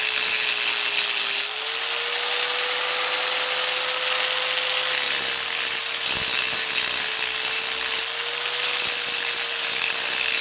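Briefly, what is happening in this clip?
Electric angle grinder running continuously, its grinding wheel taking metal off a roller rocker arm so it will clear the rocker stud. The motor's pitch sags each time the wheel bites into the metal, with a harsh grinding hiss, and rises again when the pressure eases, several times over.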